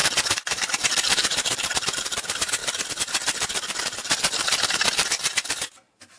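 Sharpened paint scraper rasping dried glue beads off a hardwood cutting board in a fast, even rhythm of short scrapes. It stops abruptly about five seconds in.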